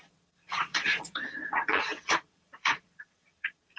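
A man muttering faintly under his breath in short broken bits, with a few small clicks near the end.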